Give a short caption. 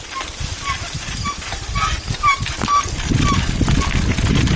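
Bicycle rolling downhill on a rough gravel track: tyres crunching.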